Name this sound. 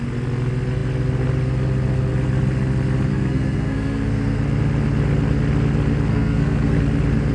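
aircraft engine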